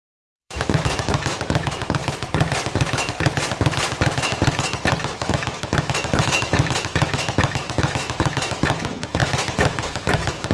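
Dense, rapid crackling: a steady stream of many small sharp pops, starting abruptly about half a second in after dead silence.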